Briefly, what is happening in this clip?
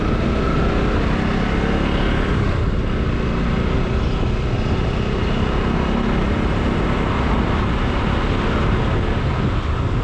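Motorcycle engine running steadily at cruising speed, heard from the bike itself, with road noise mixed in.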